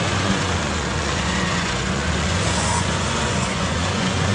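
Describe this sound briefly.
Toyota Land Cruiser's 4.5-litre engine revving up and dropping back again and again while working a muddy trail.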